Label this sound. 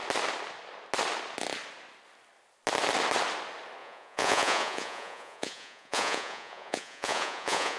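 fireworks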